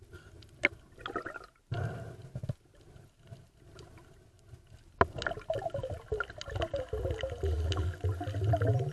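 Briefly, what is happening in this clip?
Underwater sound picked up by a diving camera: water moving around the housing with scattered clicks and knocks.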